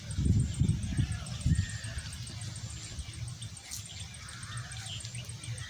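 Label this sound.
ambience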